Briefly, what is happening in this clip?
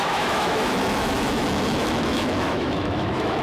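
Eurofighter EF-2000 Typhoon fighter jet in flight: the loud, steady noise of its twin Eurojet EJ200 turbofan engines.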